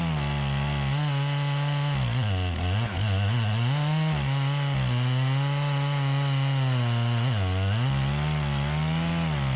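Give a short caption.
Stihl MS 661 two-stroke chainsaw with a 36-inch bar running near full throttle in an Alaskan chainsaw mill, ripping a slab along a log.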